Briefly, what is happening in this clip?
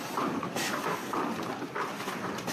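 Automatic tube cartoning machine running.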